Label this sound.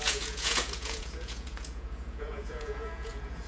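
pack wrapper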